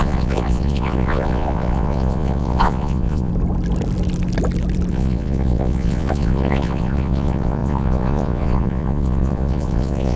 Kos, Greece, amongst the stones